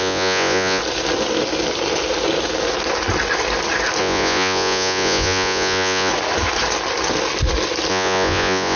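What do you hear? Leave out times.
Omelette frying softly in a non-stick pan, a faint steady crackling sizzle.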